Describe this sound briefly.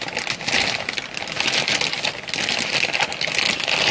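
Packing wrap crinkling and rustling in handling as a die-cast model car is unwrapped.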